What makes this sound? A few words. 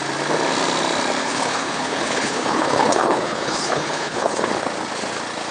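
motorcycle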